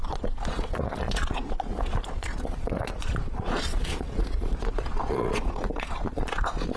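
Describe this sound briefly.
Close-up biting and chewing of a soft cream-filled bread roll: mouth sounds with many small, irregular clicks and smacks.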